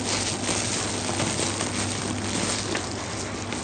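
Rustling and crinkling noise close to the microphone, in many short scrapes that ease off about three seconds in, over a steady low hum.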